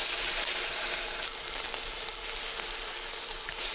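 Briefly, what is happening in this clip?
Skewered meat and vegetables (shashlik) sizzling steadily over hot charcoal on a grill, with scattered small pops.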